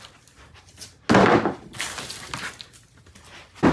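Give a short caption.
Thick cardboard packaging being pulled off a boxed mini fridge: about five separate thuds and scrapes of cardboard.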